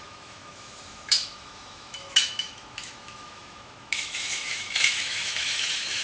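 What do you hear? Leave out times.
Hand-cranked stainless steel rotary drum grater shredding a carrot. First a few separate metal clicks and knocks as it is handled and loaded.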